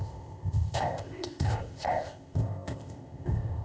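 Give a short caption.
Kitchen knife chopping an onion on a wooden cutting board.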